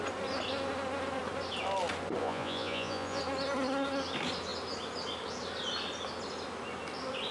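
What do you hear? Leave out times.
Honeybees buzzing in a steady hum around opened hives, with a few sharp knocks from the wooden hive boxes being handled.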